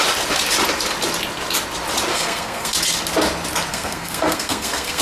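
Prairie dogs scuffling on a hardwood floor: scattered light taps and scrapes, with a few brief sharp ticks in the second half.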